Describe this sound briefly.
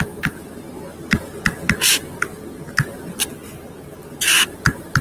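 Stylus tapping and sliding on a tablet screen during handwriting.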